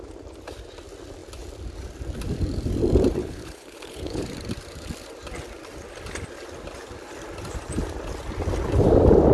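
Wind buffeting the microphone over the low rumble of a bicycle ride. It swells briefly about three and a half seconds in and grows louder near the end.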